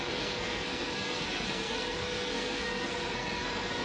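Gas burner's combustion-air blower running steadily during the pre-purge before ignition: an even whir with a constant mid-pitched tone through it.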